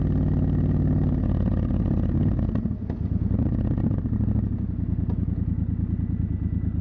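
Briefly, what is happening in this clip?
Triumph Scrambler 1200 XC's parallel-twin engine running under way through city traffic, its pitch stepping at a few brief breaks as gears change.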